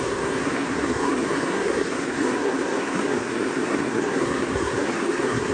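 Sliced onions and tomato frying in a pan, a steady sizzle while they are sautéed.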